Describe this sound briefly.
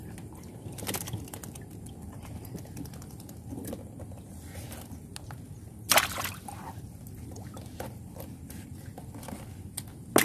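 Light water sloshing and handling noises as lobsters are taken out of a trap, broken by a few short sharp sounds.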